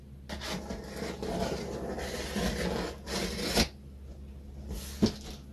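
Large cardboard shipping box being handled and shifted on a bed: cardboard rubbing and scraping for about three seconds, ending in a bump about three and a half seconds in, then a single sharp tap a second later.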